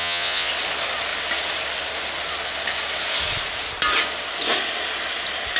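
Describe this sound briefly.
Mushroom curry sizzling in a large iron kadai over a wood fire, stirred with a perforated spoon that scrapes and clicks against the pan many times.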